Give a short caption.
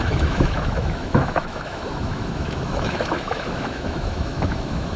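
Current rushing and splashing along a fishing kayak's hull as it drifts down a riffle, with wind buffeting the microphone. Scattered short knocks sound through it.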